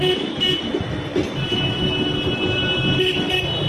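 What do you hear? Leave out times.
Busy street traffic.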